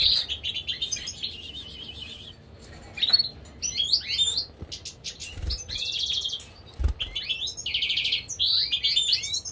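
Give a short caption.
Caged finches chirping and singing in repeated high, quick trilled phrases, with a few soft knocks now and then.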